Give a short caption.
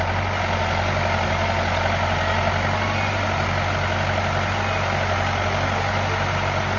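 Diesel engine of an Escorts backhoe loader running steadily while it loads soil, a constant low drone with little change.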